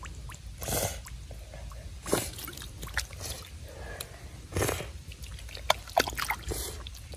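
Hands splashing and groping in a shallow muddy puddle: water sloshing and mud squelching in short bursts a second or two apart, with a few sharp clicks a little after the middle.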